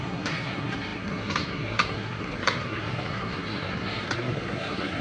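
Steady roadside background noise with a low hum of traffic, and a handful of short, light clicks at uneven intervals.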